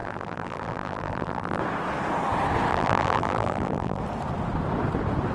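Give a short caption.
Wind rushing over the microphone of an action camera on a moving bicycle, mixed with road traffic going by.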